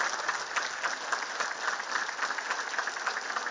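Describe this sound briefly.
Audience applauding.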